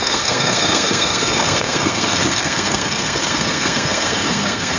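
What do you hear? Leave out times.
A turning tool cuts the spinning underside of a laminated wooden platter on a wood lathe, giving a steady hiss of shavings coming off the wood.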